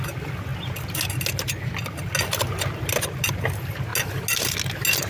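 Irregular light clicks and clinks of hard shell and stone being handled, a few per second, over a low steady hum.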